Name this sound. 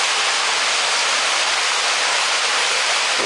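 waterfall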